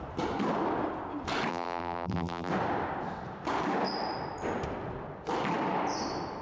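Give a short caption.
Squash rally.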